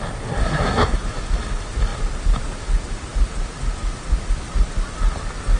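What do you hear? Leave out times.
Wind rumbling on the microphone, with a few short knocks and rustles from handling the fishing rod and bait.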